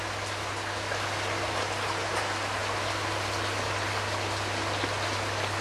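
Steady hiss with a constant low hum, and faint soft chewing of a mouthful of sushi.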